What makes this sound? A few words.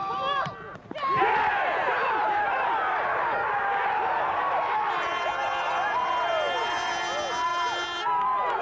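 crowd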